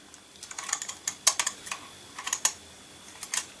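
Diecast toy vehicles being handled and knocked together, with a run of small, irregular clicks and taps.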